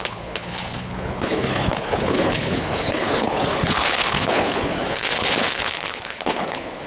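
Aerial fireworks going off: sharp bangs and pops at irregular intervals, with spells of crackling hiss about halfway through and again a little later.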